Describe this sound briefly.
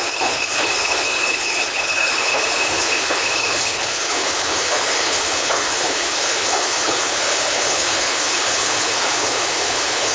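R160 subway train rolling into an underground station.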